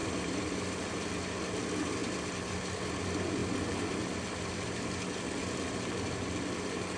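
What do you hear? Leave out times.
Steady low mechanical hum, like an engine running at idle, with a constant low tone under it.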